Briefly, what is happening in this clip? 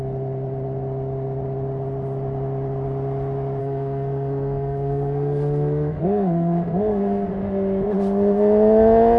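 Honda CBR600RR's 599 cc inline-four with a Yoshimura RS5 exhaust, heard from the rider's seat. The engine note eases slowly lower for most of the stretch as the bike holds speed off the throttle.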